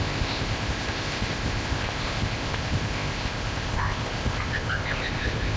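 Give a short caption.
Steady low rumble and hiss of wind on the camcorder microphone.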